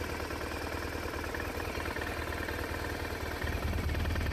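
BMW R1200R's air/oil-cooled flat-twin boxer engine idling steadily, growing louder near the end.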